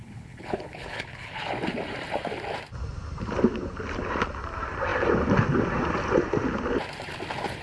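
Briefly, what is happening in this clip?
Baitcasting reel with a soft frog lure.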